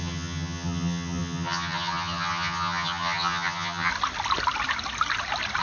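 A faint low rumble that cuts off abruptly under two seconds in, followed by faint trickling, pattering water.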